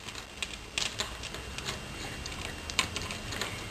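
Small irregular clicks and ticks of beads and metal wire knocking together as a loose wire end on a beaded wire snowflake is handled and moved into place. The sharper clicks come at the start, about a second in, and near the end.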